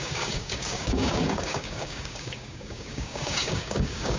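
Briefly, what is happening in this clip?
A large cardboard mattress box being pushed and handled on carpet.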